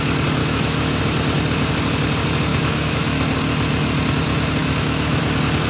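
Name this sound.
snowmobile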